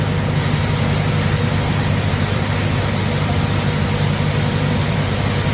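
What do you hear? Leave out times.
Steady low machine hum with an even hiss, from running koi-tank equipment.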